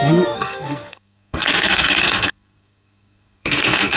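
A voice trails off in the first second, then after a short silence come two bursts of rapid clattering clicks, the first about a second long and the second about half a second, each cutting off sharply with silence between.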